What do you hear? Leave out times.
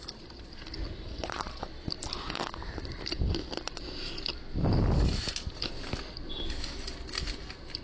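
Close-miked biting and chewing of brittle slate pencil and baked clay pieces.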